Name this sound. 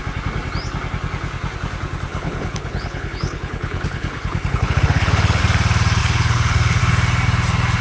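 engine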